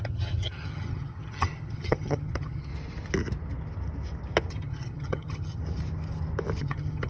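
Light metallic clicks and scrapes of a socket on a swivel and extension tapping against engine parts as it is worked down under the intake manifold. A low hum stops about half a second in.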